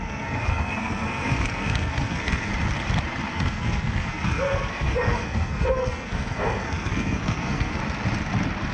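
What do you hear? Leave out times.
Lionel Standard Gauge model train heard from on board as it runs along metal track: a steady rumbling clatter of wheels and motor.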